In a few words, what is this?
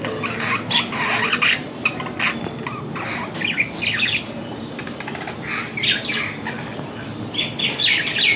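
budgerigar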